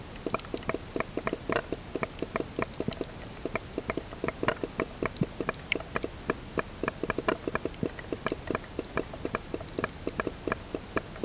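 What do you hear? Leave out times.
Underwater crackle of snapping shrimp on a seagrass bed.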